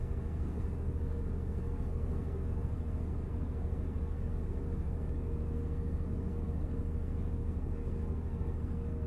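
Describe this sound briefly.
A sailing clipper's inboard engine runs steadily under way with its sails furled, giving a low, even hum.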